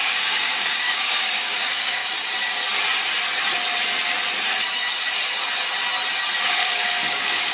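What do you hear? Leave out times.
Sawmill band saw running and cutting lengthwise through a sengon (Falcataria) log: a steady, loud, high-pitched machine noise of blade and motor whose tone shifts several times as the cut goes on.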